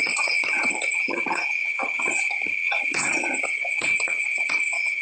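Night insects trilling steadily at a high pitch, with scattered soft clicks and rustles close by and two sharper clicks about three and four seconds in.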